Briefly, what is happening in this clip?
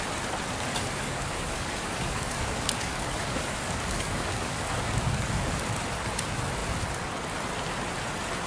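Steady rain falling: an even hiss with occasional sharp ticks.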